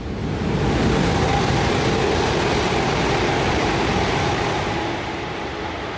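JR East E5 series Shinkansen passing through the station at speed without stopping. Its rushing rolling noise swells within about a second, holds for a few seconds, then fades as the train moves away.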